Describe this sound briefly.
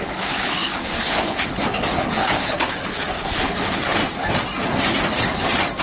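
Komatsu PC210 hydraulic excavator working, its diesel engine running under a dense, continuous clanking and rattling of steel crawler tracks and metal parts.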